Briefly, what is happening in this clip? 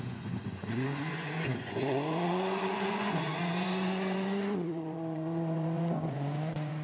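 Rally car engine accelerating hard on a gravel stage, rising in pitch and dropping at each of several quick upshifts.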